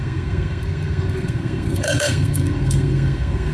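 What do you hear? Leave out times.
A steady low hum.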